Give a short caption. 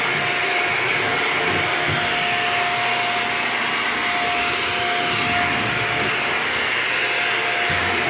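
Shark Rocket DuoClean stick vacuum running steadily with a high whine while sucking up rice from a hardwood floor.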